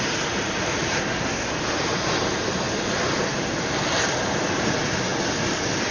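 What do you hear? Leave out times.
Storm surf breaking against a rocky cliff base: a continuous loud rush of churning seawater, surging each time a wave crashes in.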